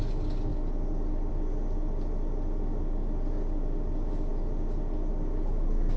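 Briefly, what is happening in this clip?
Mercedes-Benz O 530 Citaro city bus engine idling steadily.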